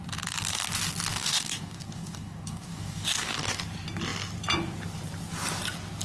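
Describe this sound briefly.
Crisp toast being bitten and chewed, a few loud crunching bursts with short pauses between.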